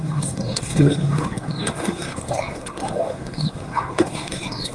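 Dry red dirt and sand-cement clumps crumbling and crunching in the hands, with a few sharp crackles, the loudest about four seconds in. Faint bird calls sound in the background.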